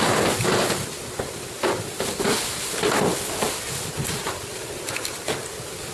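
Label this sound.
footsteps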